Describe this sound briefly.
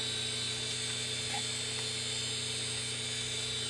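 Open-lid 1997 Fujitsu 2.4 GB hard drive running while it formats: the spindle motor and platters give a steady whine over a low hum.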